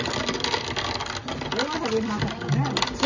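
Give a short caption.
Hand-cranked cast-iron grain mill grinding dry split peas, lentils and grain into powder.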